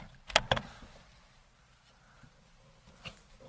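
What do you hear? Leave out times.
Air Venturi Avenger Bullpup air rifle being handled.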